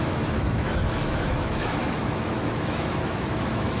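Steady room noise of a large hall, an even low rumble and hiss without distinct events.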